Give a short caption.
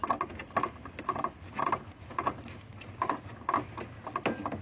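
Phillips screwdriver undoing a screw in a printer's plastic-and-metal chassis.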